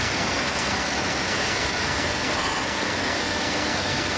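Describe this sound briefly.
Steady mechanical noise of an injection molding machine running.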